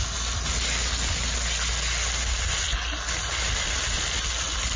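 Bacon sizzling in an electric skillet, a steady hiss.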